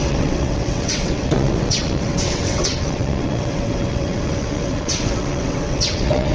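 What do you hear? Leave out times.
Automated cup-packaging machine running: a steady mechanical hum with a faint steady whine, and short sharp hisses at irregular intervals, about seven in all.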